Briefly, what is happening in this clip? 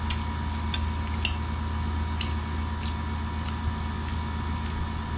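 A metal spoon clinking and scraping against a ceramic plate several times as food is scooped up, over a steady low hum.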